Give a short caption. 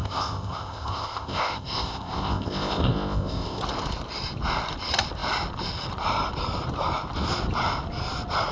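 Wind buffeting a GoPro's microphone as a mountain bike runs fast down a dirt trail, with tyre noise on the dirt and frequent clattering knocks from the bike over bumps.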